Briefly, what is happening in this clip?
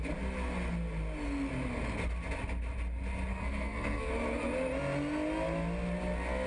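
Porsche 911 GT3 Cup car's flat-six engine heard from inside the cockpit at racing speed.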